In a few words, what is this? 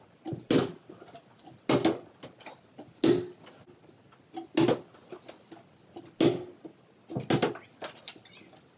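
water bottle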